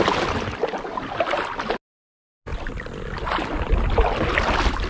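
Kayak paddle strokes splashing and dripping in the water, the sound swelling and easing with each stroke. A brief dead-silent gap about one and a half seconds in.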